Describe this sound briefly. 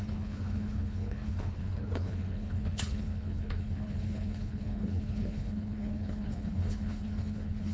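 ÖBB Nightjet passenger coach in motion, heard from inside the corridor: a steady low rumble and hum of the running train, with a few light clicks and rattles.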